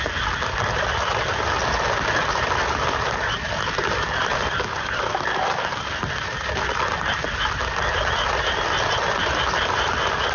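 A chorus of frogs calling steadily over falling rain, with scattered short ticks.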